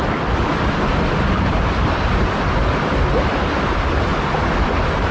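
Shallow creek water running steadily, a constant even rush.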